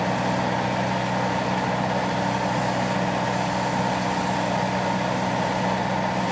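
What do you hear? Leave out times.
Bobcat T190 compact track loader's diesel engine running steadily as it drags a heavy engine skid across the ground.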